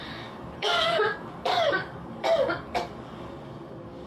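A woman coughing three times, each cough less than a second after the last, starting about a second in.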